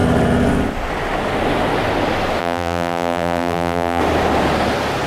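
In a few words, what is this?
4WD engine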